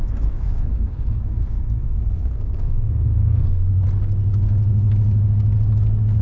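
Camaro IROC-Z's V8 heard from inside the cabin while driving: a low road-and-engine rumble that settles into a steady drone about three seconds in.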